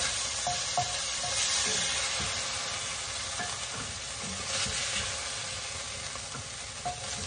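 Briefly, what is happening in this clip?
Cubes of stewing beef sizzling as they sear in olive oil in an enamelled cast-iron pot, with a wooden spoon stirring and scraping the meat around.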